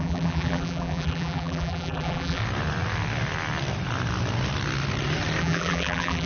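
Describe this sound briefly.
Racing quad bike engines at high revs, the pitch rising and falling as the riders accelerate, jump and corner.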